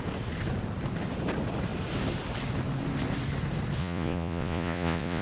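Heavy wind buffeting the microphone of a camera on a bicycle descending a wet road at speed, mixed with the hiss of tyres on wet asphalt.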